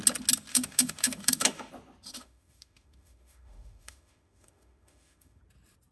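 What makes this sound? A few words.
ratchet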